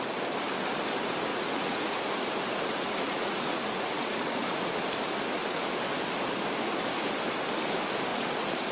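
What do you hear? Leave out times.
River water rushing and breaking over rocks: a steady, loud roar of noise with no pauses or changes.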